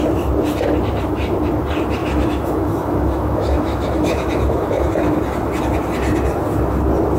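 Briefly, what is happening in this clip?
Felt-tip marker rubbing on paper in short colouring strokes, faint, with a few light taps of the tip.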